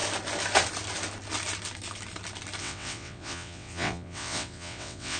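A small foil-lined plastic snack packet crinkling as it is pulled off a strip and cut open with scissors, with a run of sharp crackles and clicks; the sharpest comes about half a second in.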